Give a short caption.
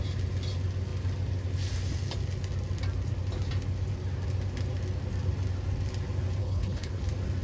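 Shrimp and vegetables in sauce sizzling in a wok, stirred with a metal wok spatula that scrapes and clicks against the pan.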